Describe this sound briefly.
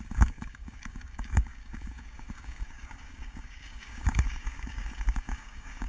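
Cyclocross bike ridden fast over bumpy grass: a constant, irregular clatter of sharp knocks and rattles as the bike and its mounted camera are jolted, over a low rumble.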